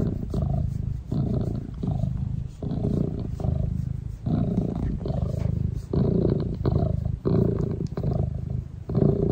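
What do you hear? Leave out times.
Domestic cat purring close to the microphone while being stroked on the head, an even, pulsing rhythm that keeps going without a break.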